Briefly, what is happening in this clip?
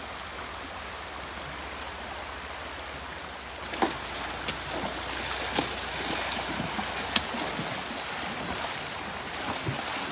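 Shallow creek water running steadily.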